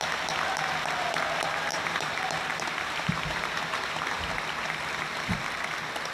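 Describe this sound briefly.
Audience applauding.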